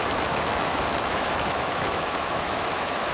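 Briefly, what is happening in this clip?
Steady wind and tyre noise on the microphone of a camera bolted low on the front plow frame of a moving 1992 Chevrolet Suburban K1500.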